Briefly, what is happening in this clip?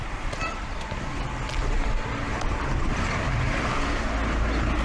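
A road vehicle passing by on the street.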